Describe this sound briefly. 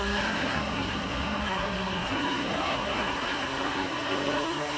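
Triumph Street Triple 765RS's inline three-cylinder engine running at road speed.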